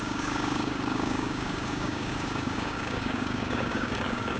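Adventure motorcycle engine running steadily while riding a dirt road, with wind noise on the helmet.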